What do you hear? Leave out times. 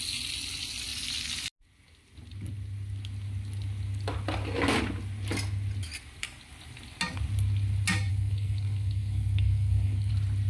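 Stovetop cooking.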